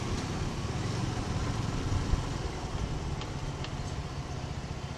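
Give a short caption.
Suzuki Gixxer 250 motorcycle on the move.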